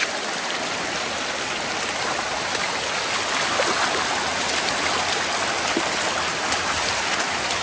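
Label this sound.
river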